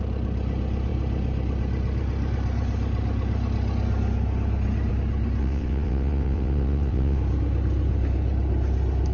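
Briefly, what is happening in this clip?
Engine idling steadily: a constant low hum.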